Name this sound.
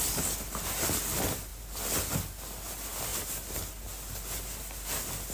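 fabric handling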